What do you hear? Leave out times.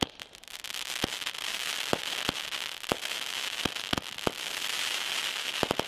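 Weco Dare Devil 31-shot, 25 mm firework battery firing.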